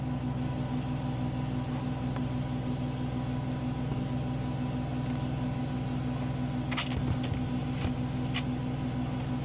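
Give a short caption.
A steady mechanical hum with several steady tones.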